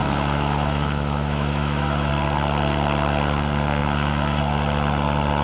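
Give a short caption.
Blade 700X electric RC helicopter hovering.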